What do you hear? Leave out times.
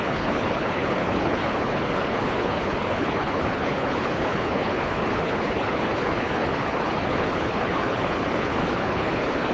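Whitewater rapids of the Niagara River rushing over rock ledges and standing waves: a steady, unbroken rush of water.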